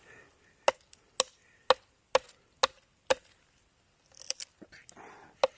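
A knife chopping at a roast chicken on a wooden stick spit: a run of sharp knocks about half a second apart, then a few lighter, irregular ones near the end.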